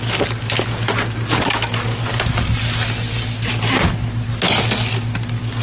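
A large cardboard shipping box being opened: its stiff flaps are pulled apart and the lid is scraped and lifted, with a run of crackles and knocks. There is a louder knock about four and a half seconds in.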